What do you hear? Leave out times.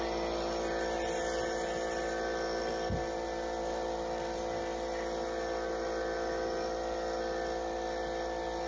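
Steady motor-like hum made of many even tones, over soft scratching of 400-grit wet-and-dry sandpaper rubbed by hand across a truck's painted roof.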